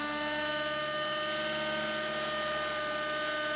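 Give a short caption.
Align T-Rex 600N RC helicopter in flight, its O.S. .50 Hyper two-stroke nitro engine and spinning rotors making a steady, high-pitched whine at constant speed.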